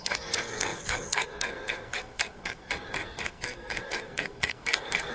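Small hand file scraping in quick, even strokes, about five a second, across the barb of a steel treble hook, filing the barb off. The strokes stop shortly before the end.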